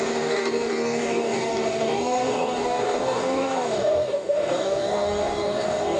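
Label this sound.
RC model truck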